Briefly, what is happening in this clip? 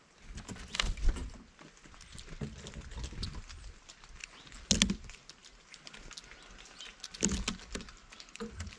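Birds at a bird feeder: irregular taps and knocks as they land, hop and peck on it.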